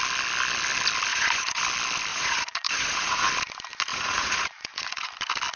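Hacksaw blade cutting through a protruding metal bolt. The strokes make a steady rasping with a few brief pauses.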